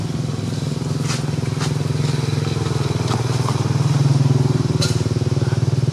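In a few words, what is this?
engine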